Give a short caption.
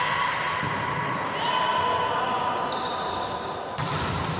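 Volleyball rally in a gymnasium: the ball is hit.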